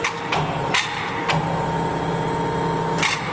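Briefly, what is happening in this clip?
Forging press running with a steady hum while a hot axe head is worked in its dies.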